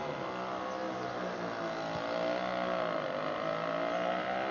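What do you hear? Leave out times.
A motor vehicle's engine running steadily as it passes along the street.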